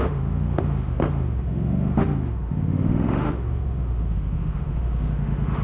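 Yamaha MT-07's parallel-twin engine running at low road speed, its revs rising and falling several times, with a few sharp clicks in the first half.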